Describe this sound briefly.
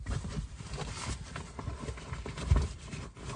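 Rustling and irregular knocking of rooftop tent fabric as the tent's flaps are pulled shut.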